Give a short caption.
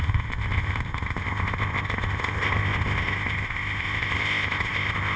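Two-stroke kart engine, heard from on board, running hard with its pitch climbing and falling several times as the kart accelerates along the straights and backs off for the corners.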